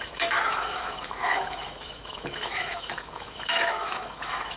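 A steel ladle stirring chicken curry in an iron kadhai: wet stirring through the gravy, with two sharp clinks of the ladle on the pan, about half a second in and a louder one just under four seconds in.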